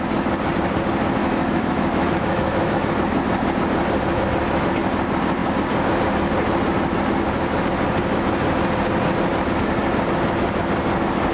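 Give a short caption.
Walker diesel railmotor running steadily along the line, with its engine and the wheels on the rails heard from inside the driver's cab.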